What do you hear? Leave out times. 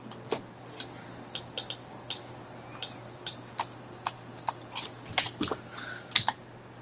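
Computer keyboard typing: short, irregular runs of keystrokes, with a few louder clicks. A faint steady low hum runs underneath.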